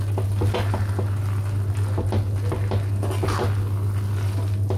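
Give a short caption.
Metal spatula stirring grated dry coconut through thick, hot sugar syrup in a pan.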